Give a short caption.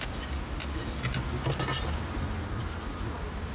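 Brass-coloured wire chandelier frame and its shade panels clinking and rattling as they are handled and the panels slid out, with scattered sharp taps and clicks over a low background rumble.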